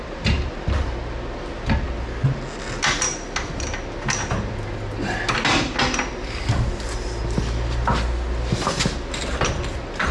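Metal parts knocking and clanking as a truck's rear axle and frame are handled by hand: scattered knocks, a few with a short metallic ring, the loudest about five and a half seconds in, over a low steady hum.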